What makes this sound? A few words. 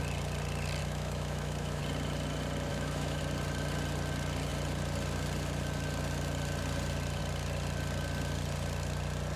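stump grinder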